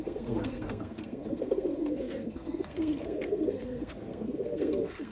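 Several domestic pigeons cooing at once, their low, wavering coos overlapping without a break.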